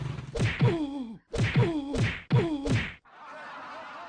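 A man's loud cries, about four of them, each sliding down in pitch and landing with a smack, as one man beats another. It cuts off suddenly near the end, leaving a faint steady background with a light tune.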